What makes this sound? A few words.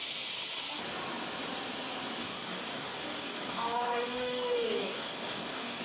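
ambient noise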